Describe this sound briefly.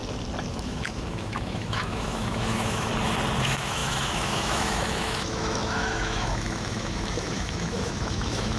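Pork belly and a bone-in pork chop sizzling on a large pot-lid griddle, with a few light clicks of metal tongs.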